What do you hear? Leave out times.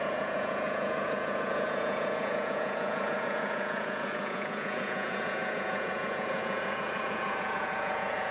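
Toyota 5L four-cylinder diesel engine running warm at idle.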